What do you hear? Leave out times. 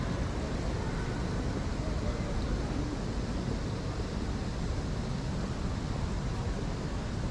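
Steady ambience of a busy railway station concourse: a continuous wash of distant crowd voices and movement.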